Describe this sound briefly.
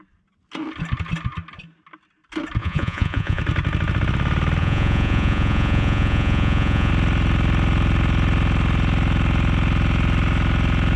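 Walk-behind rotary tiller's small engine being pull-started by its recoil cord.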